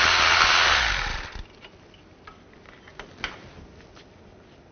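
Power tool driving a 10mm socket, spinning out the crankshaft position sensor's retaining bolt with a steady whir that cuts off about one and a half seconds in. A few faint clicks follow as the loose bolt is handled.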